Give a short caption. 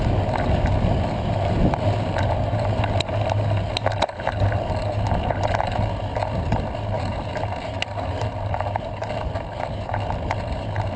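Steady rolling noise of a bicycle ridden along a dirt road, heard from a camera on the moving rider: tyres rumbling on the packed dirt and gravel with the bike rattling.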